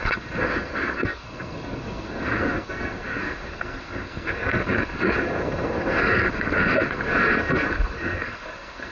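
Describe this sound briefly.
Snow hissing and scraping under a rider sliding down an off-piste powder slope, coming and going unevenly as they turn. Several sharp knocks break through it.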